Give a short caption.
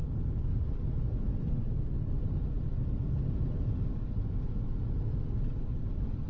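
Car driving along: a steady, loud rumble of road and wind noise heard from inside the car.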